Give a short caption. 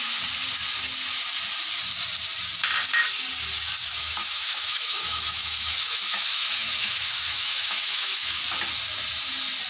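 Tomato puree sizzling in hot oil with fried onion paste and red chilli paste in a pan, a steady frying hiss, while a spoon stirs it with soft irregular knocks and scrapes against the pan.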